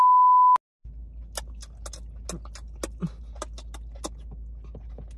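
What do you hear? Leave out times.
Censor bleep.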